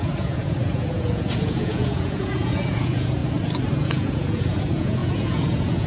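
Outdoor background noise: a steady low rumble like distant road traffic, with faint indistinct voices and a few light clicks.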